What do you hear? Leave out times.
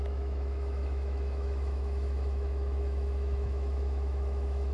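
A large engine running steadily.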